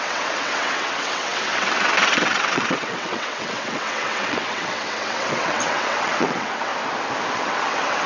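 Seaside ambience: a steady rush of surf mixed with road traffic, swelling about one and a half to two and a half seconds in.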